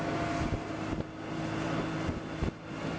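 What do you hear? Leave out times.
A small motorboat's outboard motor running steadily under way.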